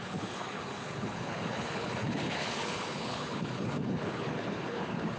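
Engine noise of something passing, swelling to its loudest about halfway through and then fading, with a faint high whine rising and falling over it.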